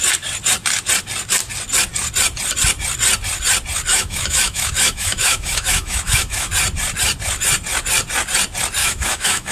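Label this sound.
buck saw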